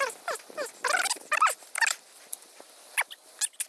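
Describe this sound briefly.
Animal calls.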